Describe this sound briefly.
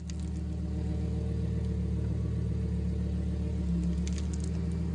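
Car engine running steadily at low speed while a tyre rolls over and crushes a plastic pack of wet wipes.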